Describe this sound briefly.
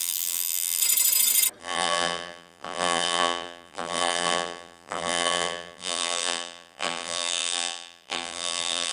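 Hand file rasping across steel clamped in a bench vise.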